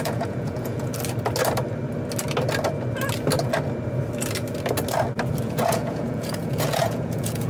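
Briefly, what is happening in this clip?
Juice bottles and other groceries being set down and moved about on refrigerator shelves.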